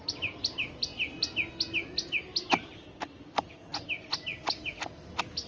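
A small bird calling in a quick, steady run of short falling chirps. From about halfway in, a wooden pestle knocks down into a wooden mortar of chopped cucumber and unripe jujubes, about three strokes a second, mashing them.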